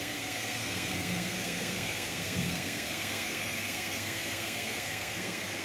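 Circular table saw running with no wood on the blade: the motor and spinning blade make a steady mechanical drone.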